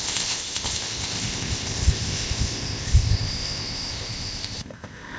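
Thüringer bratwursts sizzling on a grate over glowing charcoal, with fine crackling and hissing, until the sound cuts off about four and a half seconds in.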